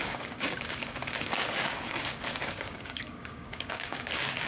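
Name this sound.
chip bag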